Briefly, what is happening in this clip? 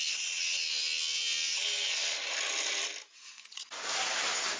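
Bench drill press running with a steady motor hum and the hiss of its bit boring into a pine board, in several cut-together stretches.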